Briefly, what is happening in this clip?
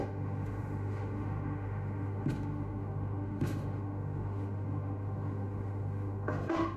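Glass bowls and a metal spoon clinking and knocking on a wooden tabletop in a few scattered strikes.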